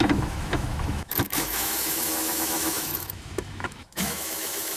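Milwaukee M12 cordless ratchet running, spinning 10 mm bolts out, in two steady whirring runs of about two seconds each with a short break between. A few light clicks come in the first second as the socket is fitted.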